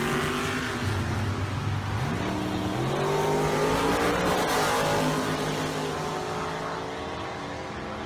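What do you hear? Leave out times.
Drag race car engine.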